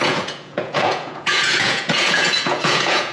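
Metal kitchen utensils clinking and scraping, with a busy stretch of clatter in the middle.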